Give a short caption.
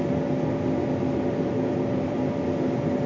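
Steady drone of a John Deere S790 combine's 543 hp engine and machinery, heard inside the cab, with a constant hum.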